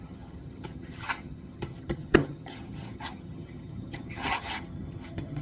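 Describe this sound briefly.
Hands pressing and turning breaded cutlets in dry breadcrumbs in a plastic bowl.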